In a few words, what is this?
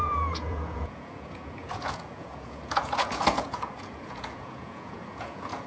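kitten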